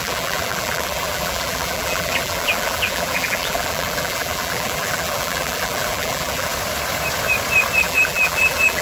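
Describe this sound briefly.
Fountain jets splashing steadily into a stone basin.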